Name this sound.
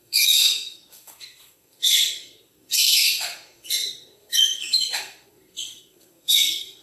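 parakeet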